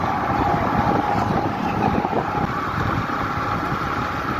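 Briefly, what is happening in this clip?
Steady road noise from riding in a moving motor vehicle, with the engine running and a faint constant whine.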